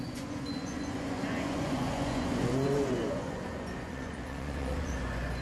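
A road vehicle passing, its noise swelling to a peak about midway and then easing, with people talking under it.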